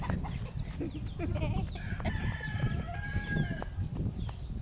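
A rooster crows once, one long call starting about two seconds in, with short chirping calls around it. Wind and handling rumble on the phone's microphone runs underneath.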